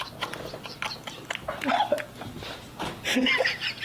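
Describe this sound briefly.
Two men laughing hard in short, breathless, wheezing bursts.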